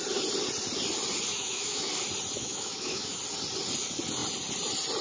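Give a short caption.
Paint spray gun hissing steadily with compressed air.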